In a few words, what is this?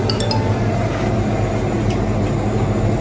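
drink can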